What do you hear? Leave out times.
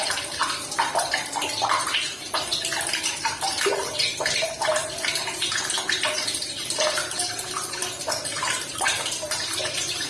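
Running water splashing and burbling steadily.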